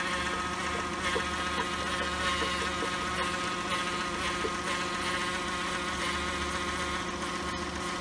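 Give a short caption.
Chrysler 3.6-litre V6 idling with a steady high whine from the 62TE six-speed automatic transmission's pump, which is cavitating because the transmission is low on fluid while fluid is being topped up.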